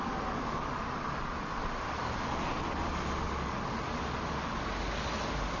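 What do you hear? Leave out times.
UK emergency vehicle sirens over street traffic.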